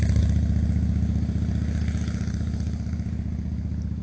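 A motor vehicle's engine running with a low steady hum that fades gradually as it moves away.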